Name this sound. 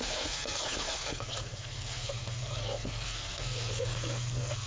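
frying pan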